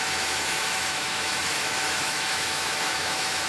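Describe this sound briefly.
The engines of a Handley Page Victor K2 tanker, four Rolls-Royce Conways, running steadily at low power with the aircraft standing still: a loud jet rush with a steady whine over it.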